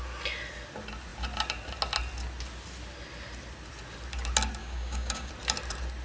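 Long-haired Syrian hamster gnawing at a hanging seed treat stick: scattered sharp crunching clicks, some in quick pairs, over a steady low hum.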